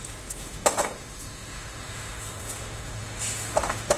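Small knife cutting thin slices from a raw bamboo shoot held in the hand: a sharp click about a second in and a quick run of clicks near the end as the blade cuts through.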